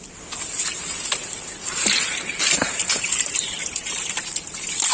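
Hands groping in mud and shallow muddy water for fish: wet squelching and sloshing, with a few sharp slaps or clicks, the loudest a little after two and a half seconds and again just before the end.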